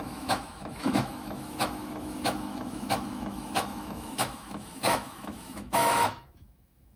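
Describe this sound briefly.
Epson EcoTank ET-3850 inkjet all-in-one making a colour copy from its document feeder.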